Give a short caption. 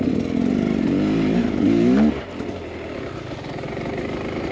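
Two-stroke engine of a 2023 Beta X Trainer 300 dirt bike being ridden on a trail, revving up and down repeatedly as the throttle is worked.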